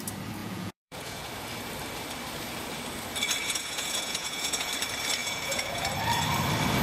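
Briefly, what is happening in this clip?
Bottle case-packing machine running, its conveyors and packing mechanisms giving a steady mechanical hum and rattle.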